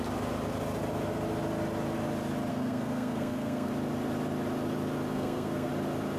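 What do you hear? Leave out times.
Panasonic NA-168VG2 inverter front-loading washing machine running, its motor and drum giving a steady hum with a fast pulsing rhythm, struggling to get its final spin going.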